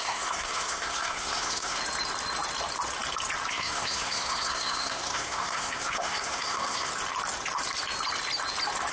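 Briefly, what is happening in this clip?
Water dripping and trickling from a gutter: a steady splashy trickle with many quick, irregular drips.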